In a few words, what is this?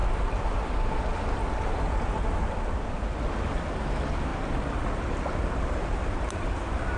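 spice container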